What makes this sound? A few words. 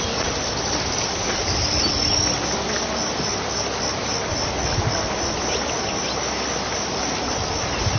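insects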